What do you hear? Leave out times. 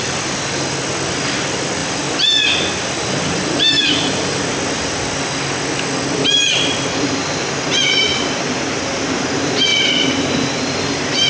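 A bird calling over and over.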